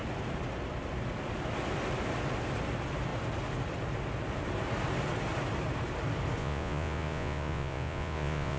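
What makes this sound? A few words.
rain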